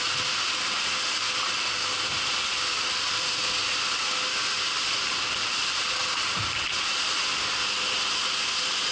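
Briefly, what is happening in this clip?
Steady rushing hiss of a fast-moving boat's wake and spray churning behind the stern, with a faint steady drone of the boat's engine underneath.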